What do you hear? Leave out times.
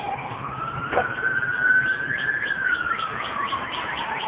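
Emergency vehicle siren wailing, its pitch sliding slowly down, up and down again, as a unit responds to a house fire.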